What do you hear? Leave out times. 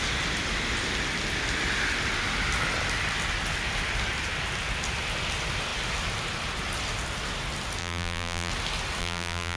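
Snow-melting pipe system (shōsetsu pipe) running.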